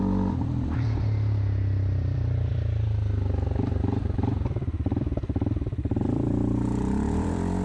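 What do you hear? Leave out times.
CF Moto 450L ATV's 400 cc single-cylinder engine running under load while riding, its pitch rising and falling several times as the throttle is opened and eased off.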